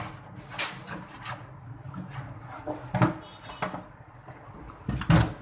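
A gloved hand handling a greasy range-hood grease filter in a stainless steel sink of degreaser solution: rubbing and handling noise, with scattered knocks against the sink and the loudest thump about four and a half seconds in.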